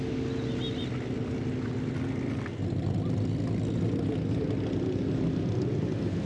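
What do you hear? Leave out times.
Ferrari 365 GTB/4 Daytona's 4.4-litre V12 engine running as the car drives on the snow track.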